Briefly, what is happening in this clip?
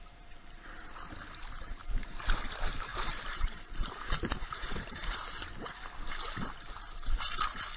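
Surf water sloshing and churning, heard from underwater and muffled through a waterproof camera housing, with scattered short knocks as a sand scoop is worked.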